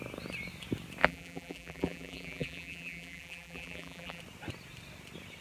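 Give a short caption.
A black cat purring softly close to the microphone, with a few light clicks and rustles of handling.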